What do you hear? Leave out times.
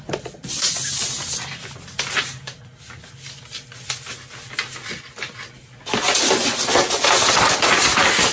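Butcher paper rustling and crinkling as it is lifted and laid over a heat press.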